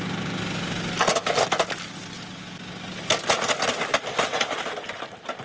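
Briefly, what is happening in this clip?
Dump truck's engine running steadily as the tipper bed rises.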